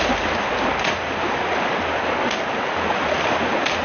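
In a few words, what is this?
chopping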